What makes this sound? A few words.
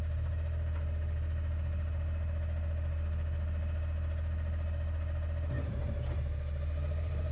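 garbage truck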